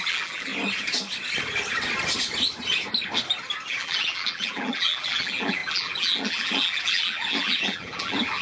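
A flock of budgerigars chattering and squawking nonstop, many high calls overlapping.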